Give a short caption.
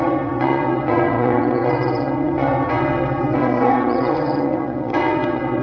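Church bells of the Lourdes basilica ringing for mass. Several bells strike over and over in a continuous peal, their tones overlapping and humming on between strokes.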